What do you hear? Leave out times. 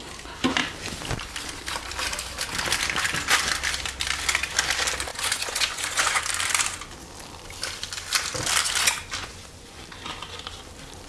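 Aluminium foil crinkling and rustling as raw chicken is turned and pressed on a foil-lined baking tray, with a metal spoon clinking and scraping in a bowl of seasoned oil. The rustling comes in irregular bursts over a steady low hum.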